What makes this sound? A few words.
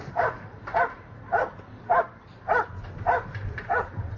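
dog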